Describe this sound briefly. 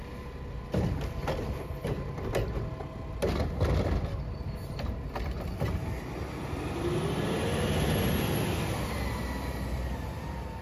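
Mack LR garbage truck with a Heil Curotto-Can arm running as it drives up and stops, with an air-brake hiss and sharp metal knocks and clanks.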